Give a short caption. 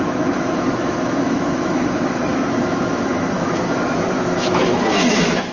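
Tuda Jumbo 1250/4000 engine lathe, a heavy 1982 machine with a 30 hp motor: a few clunks as the chuck is handled and controls are worked, over a steady hum.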